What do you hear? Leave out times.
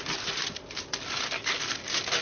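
Plastic freezer bags crinkling and tearing as they are pulled off frozen strawberries, with about six dull knocks of frozen strawberry blocks landing in a stainless steel pot.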